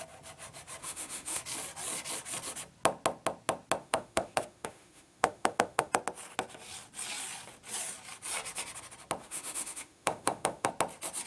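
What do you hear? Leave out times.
Small hard balls rolling and knocking on a hard surface.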